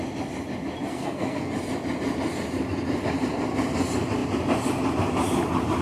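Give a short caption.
A train rolling along track, its wheels clicking over the rail joints.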